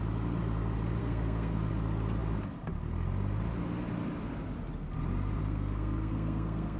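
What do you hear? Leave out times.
JCB 3DX backhoe loader's diesel engine working under load, revving up and falling back over and over as the loader digs and lifts.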